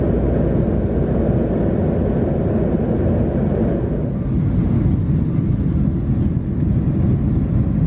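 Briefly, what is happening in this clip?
Steady rumble of airliner cabin noise inside a Boeing 767-300ER, engines and airflow heard from an economy seat.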